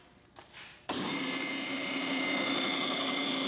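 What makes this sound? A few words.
hammer mill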